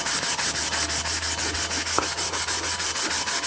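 Scotch-Brite pad scrubbed by hand over the bare steel tube of a Currie 9-inch rear axle housing, in quick, even back-and-forth strokes, several a second. The pad is scuffing through the surface layer of the raw steel to prepare it for paint.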